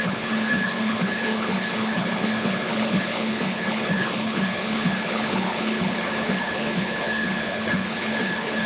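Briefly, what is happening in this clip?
Cordless stick vacuum cleaner running steadily, a constant high whine over the rush of its motor and suction.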